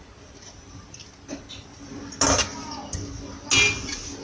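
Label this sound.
spoon and pan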